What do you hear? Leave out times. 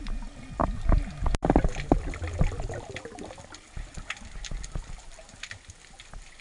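Underwater noise picked up by a camera mounted on a speargun: water rushing and sloshing, with many scattered clicks and knocks.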